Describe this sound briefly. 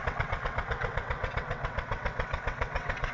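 Eicher 242 tractor's two-cylinder diesel engine running steadily under load as it pulls a 16-disc harrow.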